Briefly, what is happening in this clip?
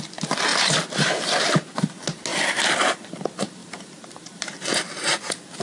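Packing tape on a cardboard shipping box being cut and torn open, in short irregular scraping strokes with cardboard rustling and tapping.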